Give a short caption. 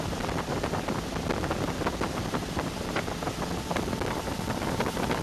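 Motorboat engine running steadily at speed with a low, even hum, mixed with wind buffeting the microphone and the rush of the churning wake.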